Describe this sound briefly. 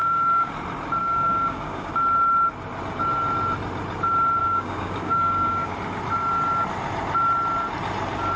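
A heavy truck's Cummins ISC 8.3-litre diesel engine idling steadily.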